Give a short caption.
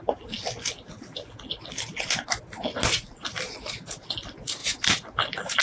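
Close-miked chewing and crunching, with many irregular sharp crunches, as a mouthful of rice, fried fish and raw vegetables is eaten by hand.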